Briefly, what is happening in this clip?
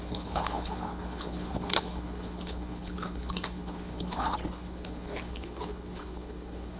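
Person chewing a mouthful of burger and french fry with the mouth closed: soft, scattered wet clicks and smacks over a steady low hum.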